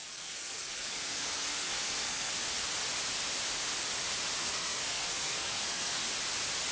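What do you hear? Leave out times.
Television static hiss, an even rushing noise that is brightest in the high range.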